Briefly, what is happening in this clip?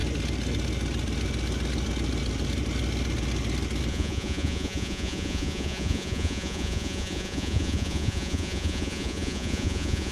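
Old plow truck's engine idling steadily under its open hood, with a strong low hum and no change in speed. Just before this the owner puts its running down to a vacuum leak and says it needs a tune-up.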